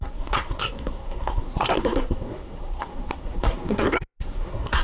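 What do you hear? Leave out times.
Close-miked biting and chewing of dry chalk blocks: loud, sharp crunches and cracks in quick irregular succession, broken several times by sudden short silent gaps.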